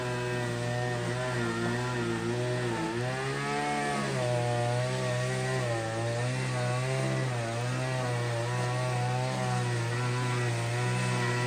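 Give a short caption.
Tractor engine running steadily, a continuous engine drone whose pitch wavers slightly up and down.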